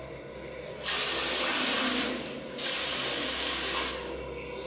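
A newly installed handheld toilet sprayer (hand shower) is being tested, spraying water into a toilet bowl. It gives two hissing bursts of about a second each, with a short break between them.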